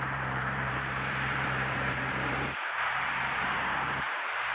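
Airbus A340-600 on pushback: a steady rushing jet noise with a low steady hum underneath that drops out briefly twice, about three seconds in and again near the end.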